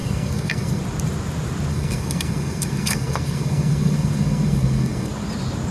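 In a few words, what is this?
wood handling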